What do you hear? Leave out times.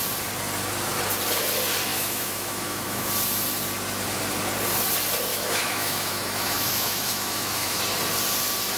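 Ohlson vertical form-fill-seal bagger with a multi-head weigher running, bagging rice.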